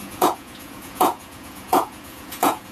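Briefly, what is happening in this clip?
Leather cricket ball bounced again and again off the face of a Kookaburra Bubble English willow cricket bat.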